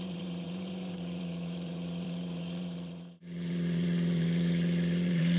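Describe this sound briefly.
Lamborghini Aventador LP700-4's 6.5-litre naturally aspirated V12, fitted with an Akrapovic exhaust, idling steadily with a few short throttle blips.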